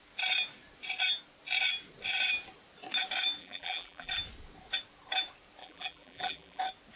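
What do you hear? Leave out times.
A thin metal spatula scrapes and spreads metal finishing putty over the metal shell of a 1905 Louxor Supra bicycle lantern.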